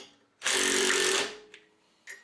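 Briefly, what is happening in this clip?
Cordless impact driver hammering hex-head bolts into the threaded jacking holes of a seized rear brake rotor.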